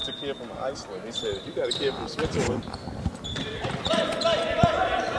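Basketball gym sound at a low level: a basketball bouncing on the hardwood court, with short sharp strikes and faint voices of players and spectators echoing in the hall.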